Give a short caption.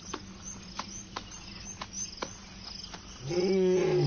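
Lion roaring.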